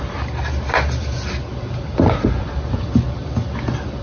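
Hands opening a cardboard phone box: the lid is lifted off the base with soft rubbing of cardboard. Light clicks and taps come through it, one about a second in and two a little after two seconds.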